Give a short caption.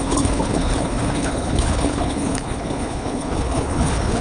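Night chorus of singing insects: a steady high trill with bursts of higher pulsed chirping over it, against a low, steady city traffic rumble.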